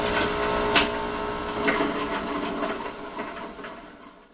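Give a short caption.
Jack LaLanne electric centrifugal juicer running as carrots are pushed down its feed chute.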